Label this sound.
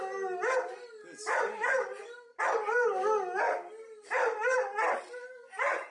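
dog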